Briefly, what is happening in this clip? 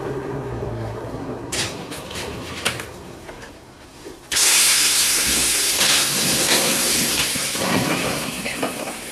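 LVS-97K articulated tram slowing into a stop, its running whine falling in pitch.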